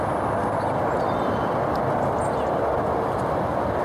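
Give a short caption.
Horse trotting on a soft sand arena surface, its hoofbeats dull and muffled under a steady rushing noise.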